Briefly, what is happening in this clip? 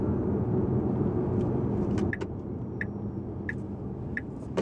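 Tyre and road noise from a Tesla Model S's front axle as the car drives, picked up by microphones fixed to the front suspension.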